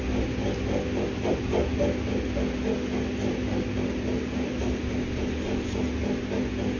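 Steady low hum in a small room, with no distinct event standing out.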